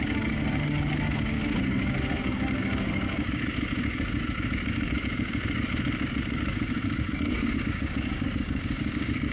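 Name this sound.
motorcycle engine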